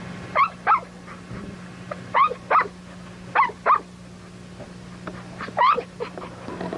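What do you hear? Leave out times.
Pit bull barking in short runs of two or three sharp barks, six runs spread over the first two-thirds, over a steady low hum.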